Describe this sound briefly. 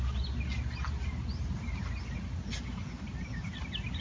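Birds chirping and calling in many short, quick chirps, with a few sharp clicks, over a steady low rumble.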